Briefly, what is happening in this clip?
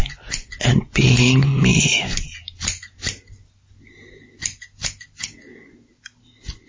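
Scissors snipping in short, sharp cuts, scattered irregularly throughout.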